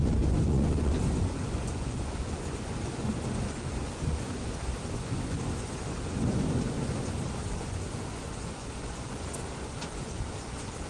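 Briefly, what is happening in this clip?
Heavy rain falling steadily, with thunder.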